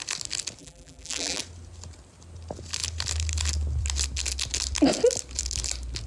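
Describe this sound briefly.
Foil tinsel crinkle ball crackling in short irregular bursts as a pet hedgehog bites and mouths it in a person's hand.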